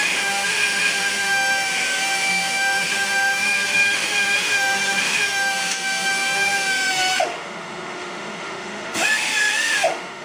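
Sunnen honing machine spinning its mandrel inside a Datsun truck spindle's kingpin bushing, a steady whine with the scrape of the hone in cutting oil. Its pitch falls as it stops about seven and a half seconds in; it runs again for about a second, stops once more, and starts up again near the end.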